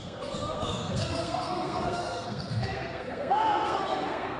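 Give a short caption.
Basketball being dribbled on a hardwood gym floor, with players' and spectators' voices shouting and echoing in the hall.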